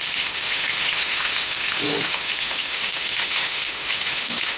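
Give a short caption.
Small climbing perch frying in hot oil in a pan: a continuous sizzle with many fine crackles of spitting oil, and a metal ladle stirring the fish now and then.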